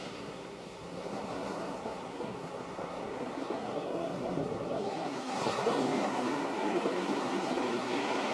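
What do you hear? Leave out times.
Ocean surf breaking on a sandy beach, a rushing wash that swells and eases as each wave breaks and runs up the sand.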